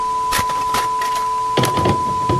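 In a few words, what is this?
test tone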